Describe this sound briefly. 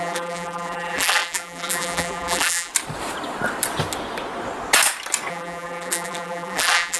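Walther PPQ .177 CO2 air pistol.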